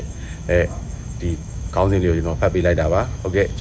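A man speaking in Burmese with a short pause about a second in, over a steady high drone of crickets.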